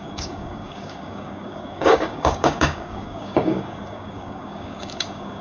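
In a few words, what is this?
tweezers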